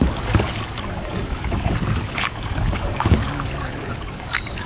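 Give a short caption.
Kayak being paddled on calm water.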